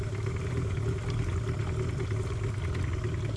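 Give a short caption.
Outboard motor running steadily at low throttle, pushing a small boat slowly ahead.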